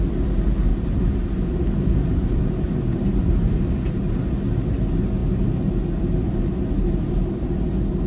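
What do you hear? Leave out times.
Steady low road and engine rumble heard inside a moving car, driving on a rain-soaked road.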